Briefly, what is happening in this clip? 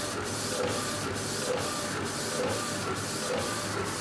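Epson inkjet printer converted to an A4 flatbed T-shirt printer.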